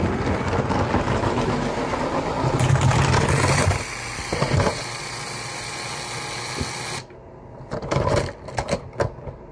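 Motorized Lego train's small electric motor whirring as it runs along plastic track, growing louder with a clatter of impacts about two and a half to four and a half seconds in as it strikes a Lego truck on the crossing. The whirring cuts off abruptly about six and a half seconds in, followed by scattered light clicks.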